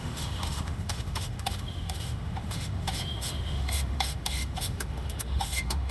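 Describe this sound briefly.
Metal spatula clacking and scraping on a flat metal griddle as chickpea curry is chopped and scooped onto a steel plate.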